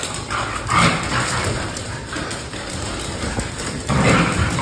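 Two dogs play-fighting and vocalizing excitedly, with louder bursts about a second in and near the end.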